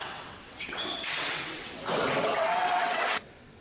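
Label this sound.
table tennis ball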